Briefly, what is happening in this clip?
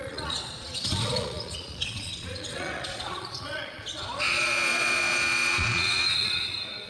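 Basketball game sounds in a gym: the ball bouncing on the hardwood and players' and spectators' voices echoing in the hall.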